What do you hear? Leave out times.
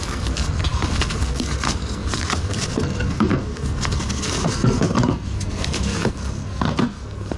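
Scissors snipping through a cardboard box, with crackling of plastic bubble wrap and clunks of the box being handled.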